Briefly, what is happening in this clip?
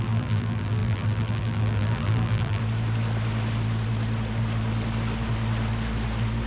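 Bass boat's outboard motor running at low, steady speed, its note shifting slightly a few times, with water and wind noise over it.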